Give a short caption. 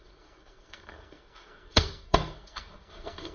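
Kitchen knife cutting through a John Dory on a plastic cutting board.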